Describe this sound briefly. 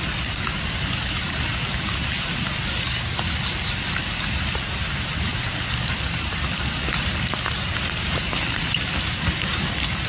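Light rain: scattered raindrops ticking on leaves and the pond surface, over a steady low rumble.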